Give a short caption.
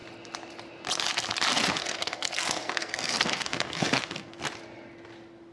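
Trading cards flicked through by hand with light clicks.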